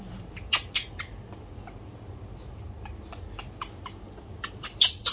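Baby monkey making short, scattered clicks and squeaks while being held, with a louder flurry of sharp high squeaks near the end.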